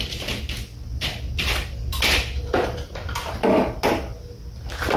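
Hands working wiring and a charge controller into an ammo can: faint rustling broken by several short clicks and knocks, the loudest about two seconds in.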